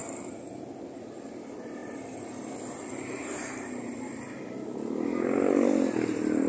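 Street traffic with motorcycle engines going by; it grows louder from a little past halfway, when a motorcycle passes close.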